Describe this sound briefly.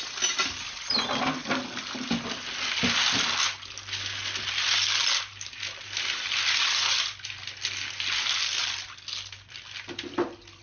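Water from a hand pump splashing onto a metal basin of sikad-sikad sea snails, the shells clinking and rattling as they are rinsed and turned by hand.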